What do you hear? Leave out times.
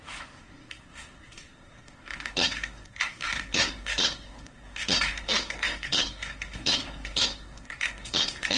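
Handling noises of PVC sewer-pipe fittings and a hot glue gun: a quick run of sharp clicks and taps.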